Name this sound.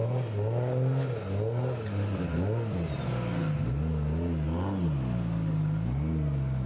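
SUV engine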